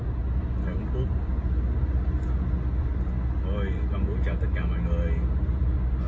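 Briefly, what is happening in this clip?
Steady low road and engine rumble inside the cabin of a car moving at highway speed.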